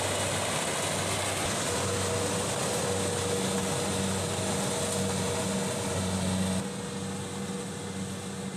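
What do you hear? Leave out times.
Kubota rice combine harvester's diesel engine and cutting machinery running steadily as it harvests standing rice, a low pulsing hum under a wash of machine noise.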